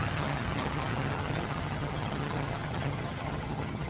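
Open safari jeep on the move: steady engine rumble with wind rushing over the microphone.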